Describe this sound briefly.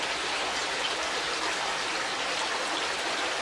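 Steady splashing of running water, with many small droplet ticks throughout.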